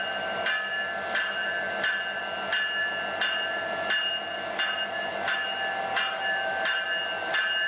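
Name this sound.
locomotive bell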